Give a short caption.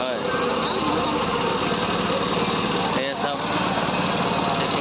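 Small 208cc single-cylinder petrol engine (XR950) running steadily, driving a sugarcane-juice crusher's roller mill, with people talking over it.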